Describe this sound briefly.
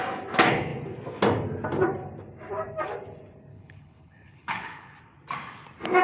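Hammer blows on brick and plaster, chipping out a hole in the wall beside a steel gate frame.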